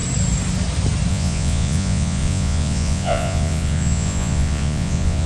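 Steady low outdoor rumble with one short animal call about three seconds in, and faint high thin chirps.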